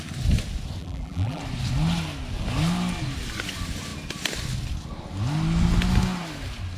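An engine revving up and falling back several times: three quick revs, then a longer one near the end.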